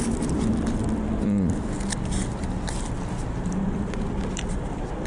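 Chewing a chicken pita wrap with the mouth closed, faint clicks and foil crinkle, over a steady low engine hum from nearby traffic. About a second in comes a short, louder sound that falls in pitch.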